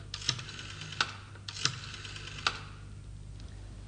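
A few light, sharp knocks and clicks, four or five of them about two-thirds of a second apart, faint over room hiss.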